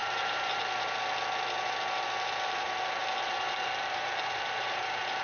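Metal lathe running and cutting the cooling fins of a small machined radial-engine cylinder: a steady machine whine over a dense cutting hiss.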